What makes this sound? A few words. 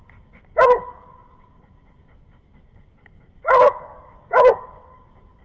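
dog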